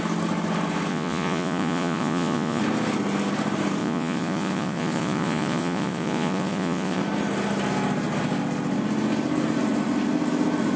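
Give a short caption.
Engine of a home-made articulated dump truck running at a steady pitch during a test run.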